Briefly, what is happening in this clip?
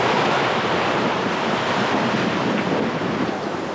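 Strong, gusty wind buffeting the microphone over the rush of choppy waves and spray breaking along the hull of a sailboat driving hard under sail.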